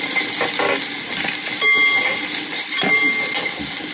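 Katla fish pieces sizzling in hot mustard oil in a metal kadai, with a metal spatula scraping and knocking against the pan as the fried pieces are lifted out. A couple of the knocks ring briefly.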